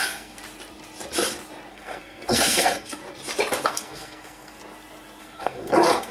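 Cane Corso dog making about five short begging vocalizations, the loudest about two and a half seconds in and near the end.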